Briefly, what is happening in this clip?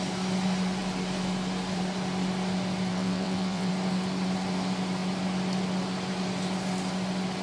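Steady low mechanical hum, like a fan or motor running, with an even faint hiss throughout.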